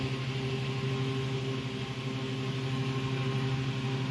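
Steady electrical hum of grow-tent equipment, a low mains hum with a buzzy edge that holds constant throughout.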